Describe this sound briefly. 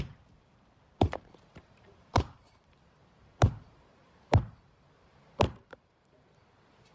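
An axe chopping wood.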